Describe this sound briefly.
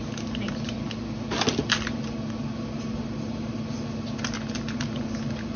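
Crinkling and crackling of a clear plastic snack wrapper being opened and handled.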